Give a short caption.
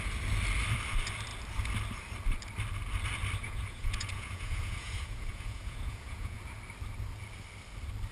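Wind buffeting the microphone: a low, gusting rumble that rises and falls.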